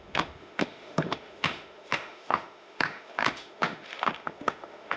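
Stones knocking together as rocks are set and stacked into a campfire ring, a steady run of short, sharp clacks about two a second.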